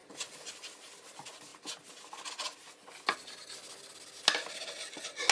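Cloth rag rubbed back and forth over a cherry wood cutting board, wiping on finish, a steady scratchy swishing. A few sharp taps in the second half stand out above the rubbing.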